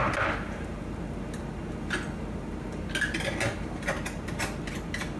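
Metal clinks of a wire whisk against a stainless steel pot. There are two sharp knocks just after the start, then scattered lighter ticks.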